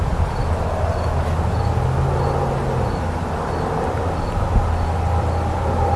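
A cricket chirping evenly, about one and a half high chirps a second, over a steady low rumble.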